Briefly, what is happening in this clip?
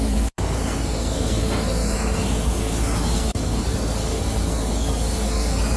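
Gravity-feed paint spray gun hissing steadily as it sprays Cerakote coating, over a steady low rumble.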